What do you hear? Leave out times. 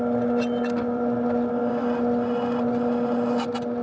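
Benchtop drill press motor running with a steady hum.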